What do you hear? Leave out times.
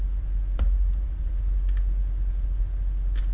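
Steady low rumble with a faint, thin high-pitched whine and a lower hum running through it. A few light clicks break it.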